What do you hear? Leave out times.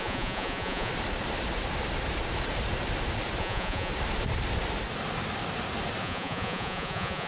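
Tropical forest waterfall pouring down a rock face, a steady rush of falling water.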